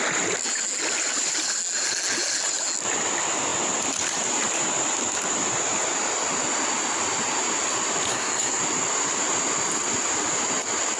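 Steady sound of a flowing river, with a continuous high-pitched insect buzz over it.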